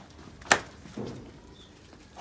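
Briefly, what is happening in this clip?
Scattered knocks and clicks of dairy cattle shifting about on a stone-paved shed floor.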